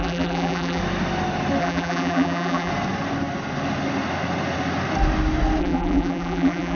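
Case IH Puma tractor engine working under load as it pulls a loaded tipper trailer through soft mud, with a steady whine whose pitch steps down and back up a couple of times and a deep rumble that briefly drops away midway.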